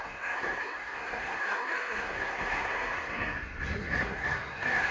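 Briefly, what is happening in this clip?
Radio-controlled model car's small engine running at speed, a high buzz that shifts up and down in pitch as the throttle changes.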